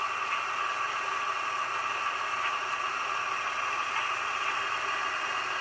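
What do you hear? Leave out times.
The ESU LokSound 4 sound decoder in a Fleischmann BR 212 diesel locomotive model plays a steady diesel engine running sound through the model's small loudspeaker.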